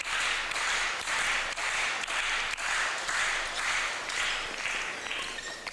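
Badminton hall crowd applauding a won point, a dense patter of many hands clapping that eases off slightly toward the end. A few short high squeaks come near the end.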